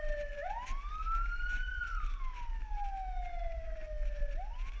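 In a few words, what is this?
siren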